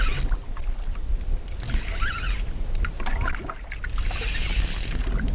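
Small boat under way: a steady low rumble with wind on the microphone, and a rushing hiss of water that swells about every two seconds.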